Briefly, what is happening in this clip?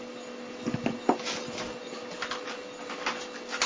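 Scattered small clicks and knocks of hands handling a hard-cased supercapacitor pack and a handheld multimeter on a silicone work mat, over a faint steady electrical hum.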